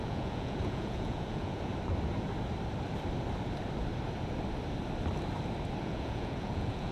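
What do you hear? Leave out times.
Steady wind rumble on the microphone.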